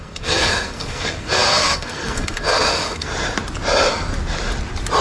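A mountain biker breathing hard, winded from exertion, with a heavy breath about once a second.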